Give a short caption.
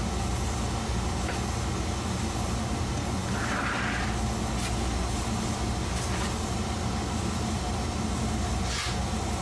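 Chizu Express HOT3500 diesel railcar heard from inside the cab: a steady engine drone with a low rumble that stays at one pitch.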